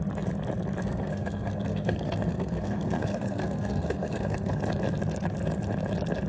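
A pot of string beans and potatoes simmering, a steady bubbling crackle with a low hum underneath.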